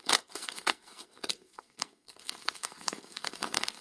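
A paper-and-plastic shipping envelope crinkling and rustling as it is handled and pulled open, in a quick run of sharp crackles that grows denser in the second half.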